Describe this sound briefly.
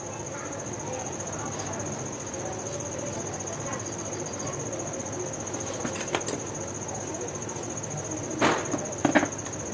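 A cricket trilling steadily at a high pitch in the background, with a few light clicks from the soldering iron's parts being handled.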